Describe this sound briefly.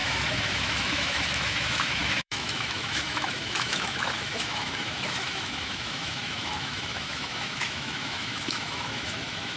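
Hands sloshing mint leaves and peeled cucumbers in a steel bowl of water, with small splashes and drips.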